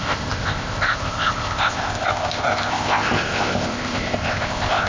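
Staffordshire Bull Terrier panting hard as it runs up close after a ball: a quick series of short breaths, about three a second, loudest a little past two seconds in.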